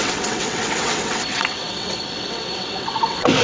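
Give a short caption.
Forest insects.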